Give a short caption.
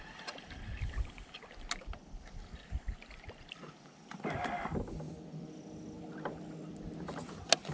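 Topwater frog lure being worked across calm water: faint scattered plops and clicks.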